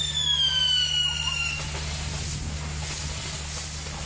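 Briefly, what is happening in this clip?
Fireworks castle burning.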